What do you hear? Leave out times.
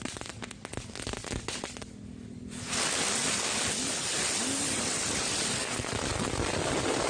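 A chili firecracker goes off as a fast run of sharp cracks.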